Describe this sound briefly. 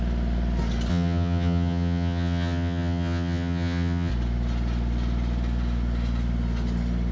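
Bobcat CT2025 compact tractor's diesel engine running at a steady speed, with a few sharp knocks along the way.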